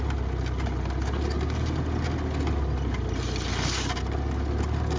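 Off-road vehicle's engine running steadily, heard from inside the cabin while driving along a muddy track, with a brief rushing noise about three and a half seconds in.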